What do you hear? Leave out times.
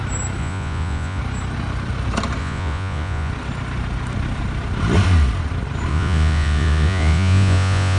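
Kawasaki Versys 1000's inline-four engine running at low road speed.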